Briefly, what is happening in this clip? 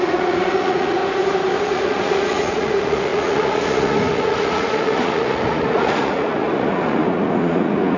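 81-717/714 'Nomernoy' metro train accelerating away from the platform: its traction motors whine, rising steadily in pitch, over the running noise of the wheels on the rails.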